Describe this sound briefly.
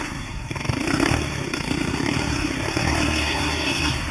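Honda TRX450R sport quad's single-cylinder four-stroke engine running under throttle, heard from on board, with plenty of clatter and scraping. The engine note steps up and down several times as the rider shifts and changes throttle.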